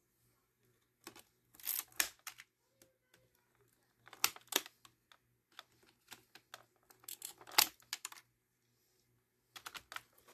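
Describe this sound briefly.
Small cutters snipping the zip ties that hold action figures in a clear plastic packaging tray, with the stiff plastic clicking and crackling as it is handled, in irregular bursts of sharp clicks with short pauses between.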